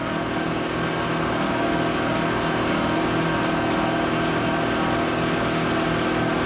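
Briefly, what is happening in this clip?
Lincoln Vantage 400 engine-drive welder/generator running steadily under the plasma beveling setup.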